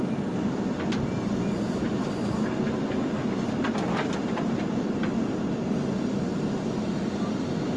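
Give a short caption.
JCB 3DX backhoe loader's diesel engine running steadily and loudly under hydraulic load as the backhoe digs and swings.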